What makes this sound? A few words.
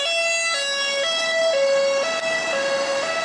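siren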